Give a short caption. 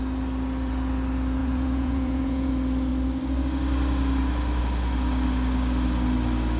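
Caterpillar M325D LMH material handler's diesel engine running steadily while its long boom and stick are worked, the engine note shifting a few times as the hydraulics take load.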